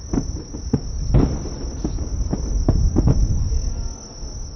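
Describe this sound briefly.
Aerial firework shells of a starmine barrage bursting in rapid, irregular succession.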